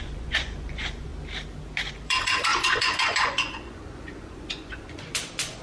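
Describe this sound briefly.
Wooden pepper mill turned by hand over a bowl, grinding in runs of crisp clicks.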